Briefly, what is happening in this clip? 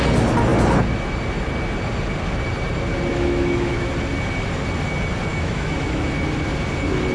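Loud, steady machinery noise in a ship's engine room.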